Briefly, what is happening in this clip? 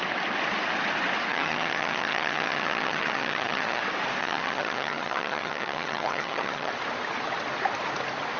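Small woodland stream running over rocks and a low cascade.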